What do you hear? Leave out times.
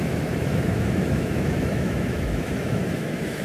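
Ocean surf breaking and washing up a sandy beach, with wind on the microphone.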